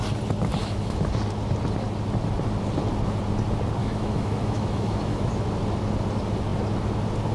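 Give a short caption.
Open-air ambience dominated by a steady low hum and wind noise on the microphone.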